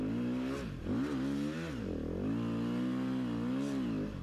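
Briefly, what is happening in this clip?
Enduro dirt bike engine revving up and down as it is ridden off-road, the throttle opened and closed again and again.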